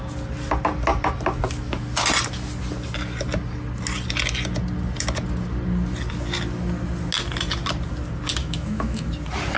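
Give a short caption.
Scattered metallic clicks and clinks of pliers and starter-motor parts being handled during disassembly: the brush holder plate is worked off and the armature is drawn out of the field housing.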